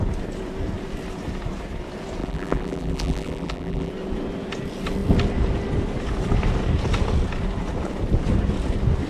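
Wind buffeting the microphone of a camera riding on an electric-assist mountain bike, with a steady thin whine throughout and scattered sharp clicks and rattles from the bike on the rough trail.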